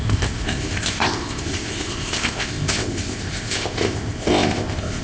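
Plastic parcel wrapping crinkling and crackling as it is cut and pulled open by hand, in irregular crackles with one louder rustle near the end.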